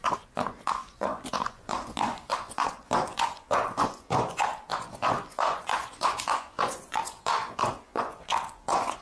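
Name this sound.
horse hooves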